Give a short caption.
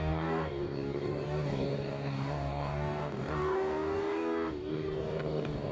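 Pit bike's small single-cylinder engine heard from on board, revving hard and rising in pitch through the gears, with sudden drops between rises and slower falling sweeps as the throttle is rolled off for the corners, over and over.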